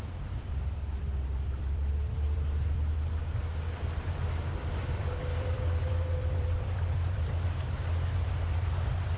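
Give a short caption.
Pontoon boat's motor running steadily underway: a continuous low rumble, with a faint higher tone coming and going.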